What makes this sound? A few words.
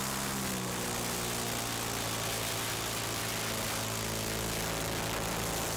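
fire pump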